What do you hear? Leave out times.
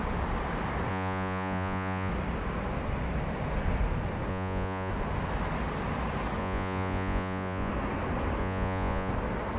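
Steady outdoor noise, a broad hiss over a low rumble with the character of distant traffic.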